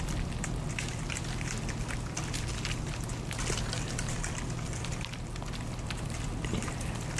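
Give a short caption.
Ice breaking off rime-coated pine branches and falling through the needles: a steady patter of many scattered small ticks and clicks.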